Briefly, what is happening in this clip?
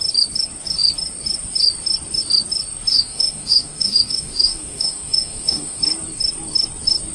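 Insects chirping: a steady high-pitched trill.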